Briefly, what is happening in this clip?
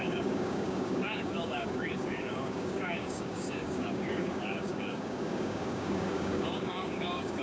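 Steady engine and road drone inside a vehicle's cab, with a man's voice over it.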